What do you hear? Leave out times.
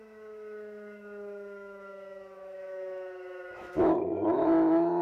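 Fire siren wailing steadily, its pitch sinking slowly.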